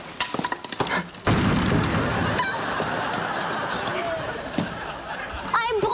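A door being forced, rattling and knocking a few times, then a sudden loud crash about one and a half seconds in, followed by several seconds of studio audience laughter.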